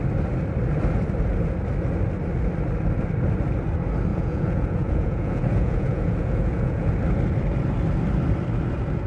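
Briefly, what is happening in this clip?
Steady road and engine noise heard inside a car's cabin at highway speed.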